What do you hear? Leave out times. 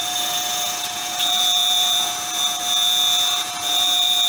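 Nova Galaxi DVR wood lathe running with a steady motor whine while a hand-held pad rubs against the spinning cedar-and-resin bowl.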